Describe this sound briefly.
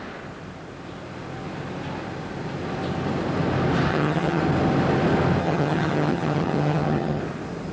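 Rotopark automatic car park's vertical chain conveyor running as it lowers a car down the shaft.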